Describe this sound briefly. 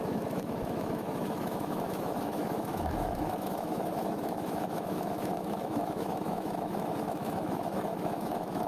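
Drum-type poultry plucker running steadily, its motor spinning the rubber-fingered bottom plate as scalded quail tumble against the rubber plucker fingers.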